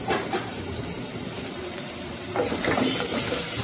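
Chopped onions sizzling in hot oil in a pressure cooker. About two and a half seconds in, a wooden spatula starts stirring and scraping them around the pan, and the sizzling gets louder.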